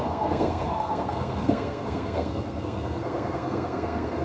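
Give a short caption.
Electric commuter train running along the track, heard from inside the train: a steady rumble of wheels on rail with a low hum and a couple of sharp knocks.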